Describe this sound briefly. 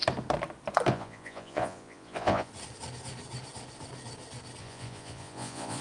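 Gloved hands working a blued steel socket wrench.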